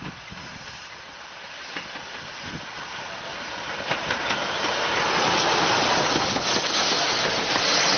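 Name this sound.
steam train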